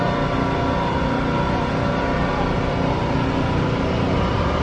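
Steady ambient din of an outdoor night market, dominated by a continuous low mechanical hum with steady tones running through it.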